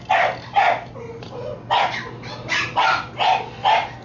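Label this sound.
puppy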